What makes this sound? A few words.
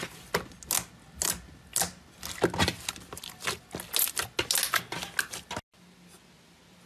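slime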